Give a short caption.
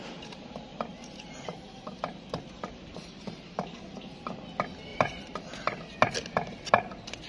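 A knife blade scraping and prying at a hard baked dough crust that seals the rim of a hot steel tumbler.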